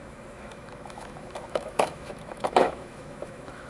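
Handling of a cut-open thin PET plastic bottle while string is looped around its neck: a few soft plastic crinkles and taps, the sharpest about two seconds in.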